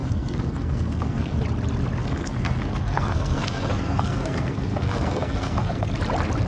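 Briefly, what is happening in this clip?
Small lake waves lapping against shoreline rocks, a steady water wash with a low, even hum underneath.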